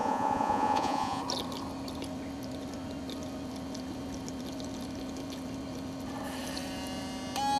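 Keurig coffee maker running: a pump whine that winds down about a second in, then a low steady hum with small clicks, and the whine picking up again near the end before the sound cuts off suddenly.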